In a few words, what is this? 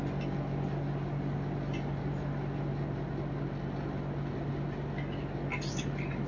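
machine hum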